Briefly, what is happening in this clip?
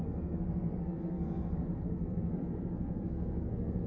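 Steady hum inside a Trolza-5275.06 Optima trolleybus cabin.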